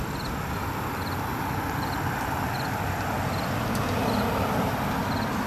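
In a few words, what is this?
vehicle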